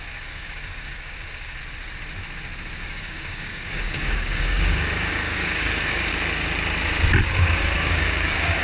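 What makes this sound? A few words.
go-kart engine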